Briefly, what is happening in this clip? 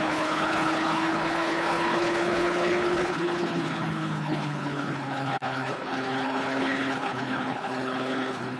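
BMW E36 M3 race car's straight-six engine heard from inside the cabin, pulling hard with its pitch climbing through the revs.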